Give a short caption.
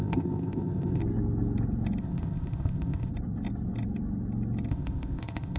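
Electric scooter riding over pavement.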